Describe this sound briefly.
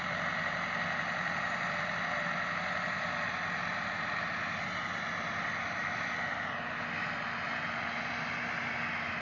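Massey Ferguson 375 tractor's four-cylinder diesel engine running steadily under load as it pulls a land-leveling scraper across a field, growing gradually fainter as it moves away.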